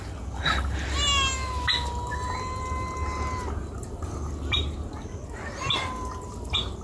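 Domestic cat meowing faintly: a long drawn-out call starting about a second in and a shorter one about five and a half seconds in, with a few short sharp sounds between them.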